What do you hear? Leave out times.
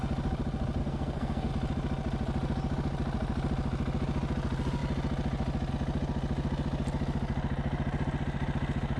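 KTM 690 SMC single-cylinder motorcycle engine running.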